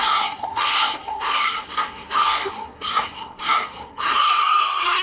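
Newborn baby crying: a run of short, quick wails, then one long drawn-out wail near the end.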